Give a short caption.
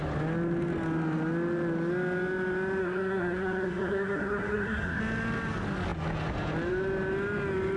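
A Focus midget race car's four-cylinder Ford Focus engine running hard, heard from on board the car.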